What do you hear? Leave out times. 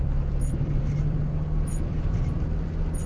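A car driving on a wet road in the rain, heard inside the cabin: steady engine and tyre rumble.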